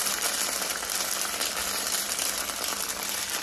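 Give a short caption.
Barbecue sauce, honey and olive oil sizzling and bubbling in a hot skillet: a steady crackling hiss, with a faint steady low hum beneath it.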